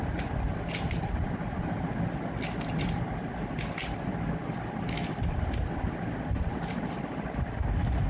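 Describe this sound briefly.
Pyraminx puzzle being turned quickly by hand in a timed solve: quick plastic clicks that come in short clusters, over a steady low rumble.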